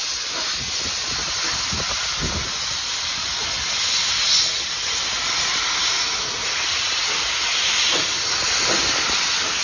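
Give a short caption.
Steady hiss of steam from the cylinder drain cocks of NSW C38-class steam locomotive 3801 as it pulls slowly away, with scattered low thumps through the hiss.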